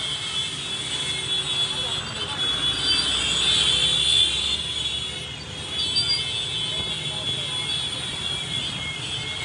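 Dense motorcycle and car traffic moving with a crowd: engines running and many voices mixed together in a steady din, with steady high-pitched tones running through it.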